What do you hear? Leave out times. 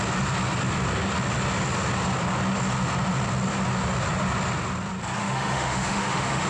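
The four Allison T56 turboprop engines of a C-130H Hercules running as it taxis.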